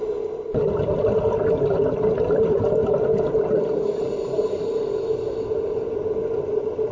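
Underwater sound: a steady hum under rushing water and bubble noise, growing louder and fuller about half a second in, then cutting off abruptly near the end.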